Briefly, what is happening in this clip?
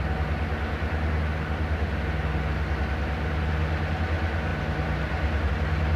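Diesel locomotive engine running with a low, steady throb as the train approaches, growing gradually louder.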